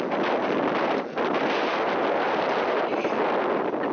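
Wind blowing across the camera microphone: a loud, steady rushing noise that dips briefly a little over a second in.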